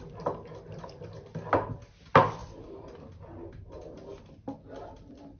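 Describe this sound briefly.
Wooden spatula stirring thick corn porridge in a pot, with scattered knocks and scrapes of the spatula against the pot at irregular moments over a faint steady hum.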